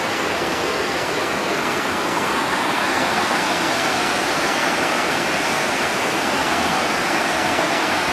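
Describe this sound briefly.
Rushing water of the North Fork Skokomish River, a steady hiss of current and rapids.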